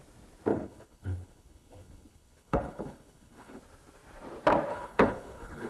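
Wooden shelf boards knocking and clattering against each other as they are sorted through and lifted: about six separate sharp knocks, each with a short ring.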